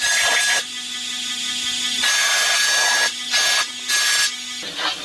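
Handheld pneumatic tool on an air hose running against the underbody of a Land Rover Discovery 3, undoing bolts: a steady whine with four loud bursts of air hiss over about five seconds.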